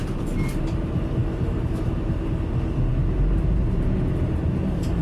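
Isuzu Cubic city bus under way, heard from inside the cabin: diesel engine and road rumble, the engine note growing heavier about halfway through, with light interior rattles and clicks.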